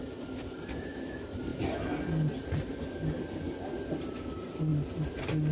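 Cricket chirping in a steady, fast, even pulsing trill, with a few faint clicks over it.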